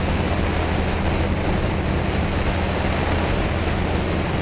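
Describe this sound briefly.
Aircraft in flight, heard through a small onboard camera: a steady rush of wind noise with a low engine drone underneath.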